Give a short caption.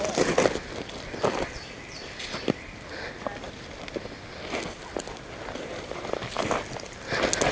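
Footsteps in boots on a dirt trail, with irregular crunches, thuds and the rustle of brushing past weeds and branches.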